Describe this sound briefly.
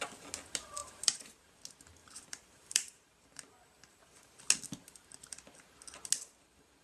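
Miniature side cutters snipping thin wires off a small circuit board.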